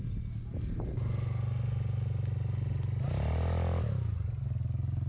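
A small quad bike's engine running loud and close, after a quieter moment, with its pitch shifting about three seconds in as the rider works the throttle.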